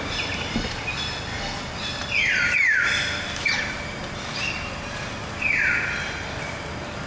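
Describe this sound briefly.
Short, high chirping calls, each sliding down in pitch, repeated a dozen or so times at irregular intervals over steady outdoor background noise.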